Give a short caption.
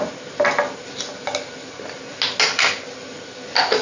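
Kitchen utensils and containers clinking and knocking, about seven short sharp strikes at uneven gaps, with a faint steady hum underneath.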